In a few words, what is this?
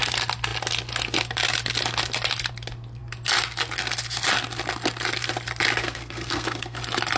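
plastic wrapper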